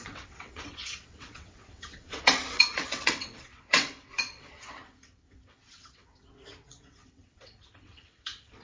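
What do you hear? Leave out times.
Spoons and chopsticks clinking and scraping against ceramic bowls while eating, in scattered sharp taps.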